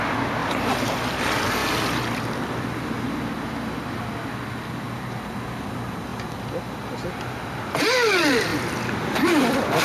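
Steady background noise of the open shoreline, then near the end a person's short vocal exclamation that falls in pitch.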